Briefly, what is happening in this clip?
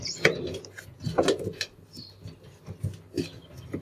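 Hands working at the door opening of a front-loading washing machine: irregular knocks, clicks and rubbing as parts are handled and fitted.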